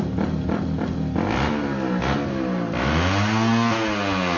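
Yamaha WR155's single-cylinder engine, fitted with an aftermarket racing ECU, idling, then revved by a twist of the throttle about one and a half seconds in. Its pitch climbs to a peak and falls back near the end.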